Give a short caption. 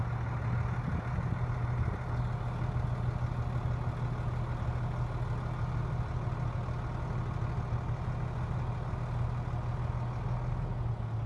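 International 4900's DT turbo-diesel inline-six engine idling steadily, a constant low hum.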